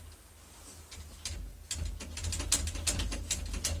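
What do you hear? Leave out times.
Bulldog puppy pawing at a mirror.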